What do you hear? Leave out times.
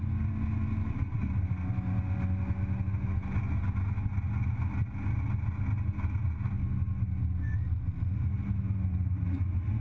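Racing car's engine heard from inside the cabin, running hard at high revs.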